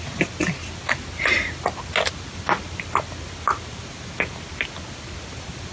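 A child clicking her tongue: about a dozen sharp, separate clicks at an uneven pace, roughly two a second.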